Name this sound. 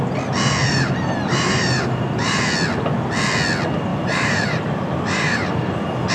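gull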